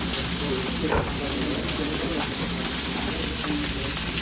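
Food frying and sizzling on a flat iron griddle, steady throughout, with a single sharp knock about a second in.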